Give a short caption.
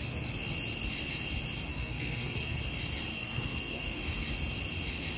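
Crickets chirping steadily in a night chorus, several pitches at once, one of them a fast pulsing trill, over a low steady rumble.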